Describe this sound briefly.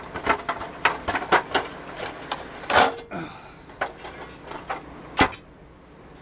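Rusty pressed-steel parts of a Tonka toy forklift knocking and clicking against each other and the bench as they are handled.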